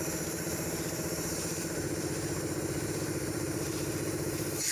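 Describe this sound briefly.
High-pressure borewell air compressor running steadily while air and muddy water blast out of the bore's discharge pipe with a constant hiss.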